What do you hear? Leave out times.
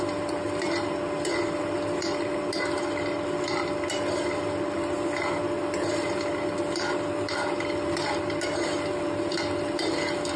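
Metal spoon stirring dry makhana (fox nuts) in a nonstick frying pan.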